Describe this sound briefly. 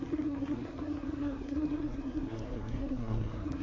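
Steady ride-along noise of a bicycle rolling through city streets.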